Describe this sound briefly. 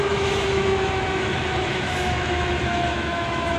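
Toyo Rapid Railway 2000 series train running, heard from inside the passenger car: a steady rumble of wheels on track under thin whining tones from the drive equipment that drift slightly in pitch.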